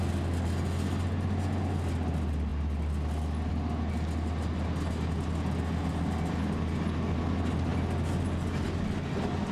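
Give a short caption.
Interior sound of a 2002 Blue Bird CS transit bus under way: its Cummins ISC inline-six diesel drones low under steady road rumble.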